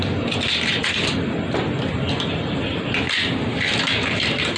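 A kitten's paws and claws scuffing and tapping on a flattened cardboard box: a scatter of short scratchy clicks and scrapes, most of them in the second half, over a steady background hiss.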